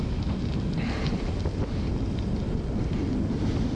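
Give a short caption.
Steady wind buffeting the microphone of a camera riding along on a bicycle at speed over a gravel road.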